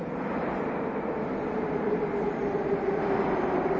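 Metro train coming into the station through the tunnel: a rumble that grows steadily louder, with a whine that slowly falls in pitch.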